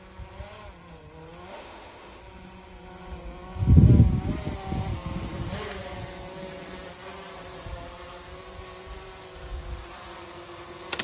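Camera drone's propellers humming as it hovers, the pitch of the hum shifting as it maneuvers. A loud low rumble comes about three and a half seconds in, and a sharp click near the end.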